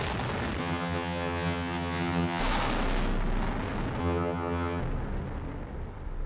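Blue Angels F/A-18 Hornet, its twin jet engines at high power during a display climb: loud, rushing jet noise with a deep rumble that swells to its loudest about three seconds in, then eases off.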